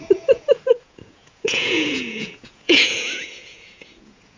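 Capuchin monkey laughing while being tickled: a quick run of short, pitched, breathy pulses, about five a second, then two louder breathy bursts, the first falling in pitch.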